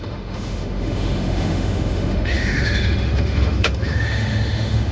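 Low steady rumble of a semi truck's diesel engine idling, heard inside the sleeper cab and growing slightly louder. About three and a half seconds in, a sharp click as the cab refrigerator's door latch opens, with light rustling around it.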